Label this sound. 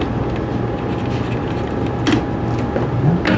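screws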